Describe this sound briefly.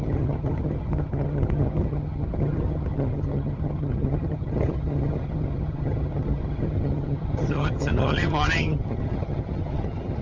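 Wind rushing over the microphone of a motorcycle cruising at highway speed, mixed with engine and tyre noise, steady throughout.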